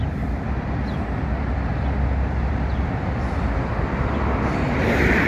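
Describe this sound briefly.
Brightline passenger train pulling out of the station and running away, a steady low rumble of wheels on rail and locomotive.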